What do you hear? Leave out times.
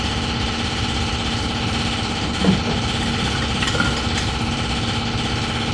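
1984 AMC Eagle's engine idling steadily on a freshly rebuilt Motorcraft 2150 two-barrel carburetor while the idle is being set.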